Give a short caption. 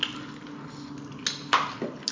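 Dishes and cutlery clinking as people eat.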